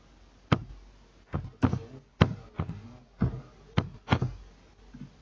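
Computer keyboard keys and mouse buttons being pressed as CAD commands are entered: about seven sharp, irregular clicks with a dull desk thud, spread over roughly four seconds.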